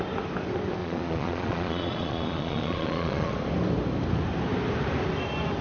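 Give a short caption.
Busy street traffic with vehicle horns tooting several times, and people talking.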